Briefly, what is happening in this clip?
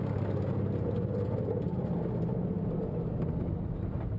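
Bobsled roller coaster car running along its steel trough track.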